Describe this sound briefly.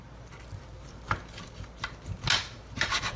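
Chef's knife cutting raw chicken breast into chunks on a cutting board: irregular sharp knocks of the blade on the board, with a few longer rasping slicing strokes.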